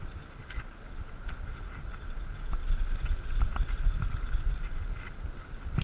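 Riding sound from a bicycle rolling on Nimbus 700x35 Armadillo tyres: wind rumbling on the microphone and tyre road noise, with a steady faint hum and a few light clicks.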